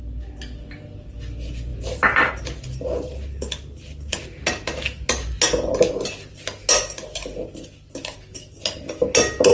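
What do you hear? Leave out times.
Metal spoon stirring a crumbly mix of crushed chocolate sandwich cookies and nuts in a glass bowl, scraping through the crumbs with irregular clinks against the glass.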